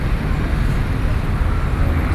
Tianjin St., Zhongzheng Dist. - walking in the Street
soundwalk, Traffic Sound, from Chang'an E. Rd. to Nanjing E. Rd., Binaural recordings, Zoom H4n+ Soundman OKM II